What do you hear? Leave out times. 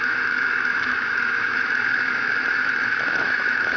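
Motorcycle running at road speed, heard from the bike itself. A steady high-pitched whine sits over the engine and wind noise, its pitch drifting slightly up and down as the speed changes.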